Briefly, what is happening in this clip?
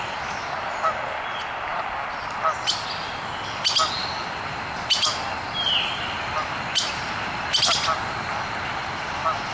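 Birds calling.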